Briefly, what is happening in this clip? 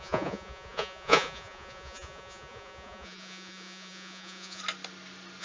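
Sharp plastic clicks and snaps as a laptop battery pack's plastic casing is pried apart and its cylindrical cells are handled. The clicks come singly and in short clusters.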